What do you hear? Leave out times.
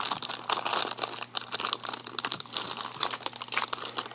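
Crinkly plastic packaging of a Num Noms toy pack being crumpled and torn open by hand, a dense run of irregular crackles.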